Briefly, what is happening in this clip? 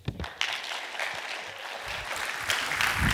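Audience applauding.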